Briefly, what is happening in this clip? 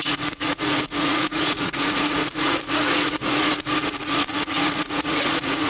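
Socket wrench ratcheting and clinking against metal as the front timing cover bolts are run in on an LS-series V8 block: many short, irregular metallic clicks over a faint steady hum.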